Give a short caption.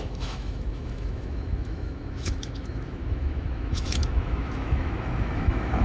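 A car approaching along the road.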